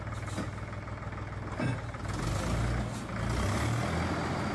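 Mahindra 265 DI tractor's three-cylinder diesel engine running under load while its front loader tips a bucket of sand into a trolley; it gets louder partway through, and there is a single knock a little before that.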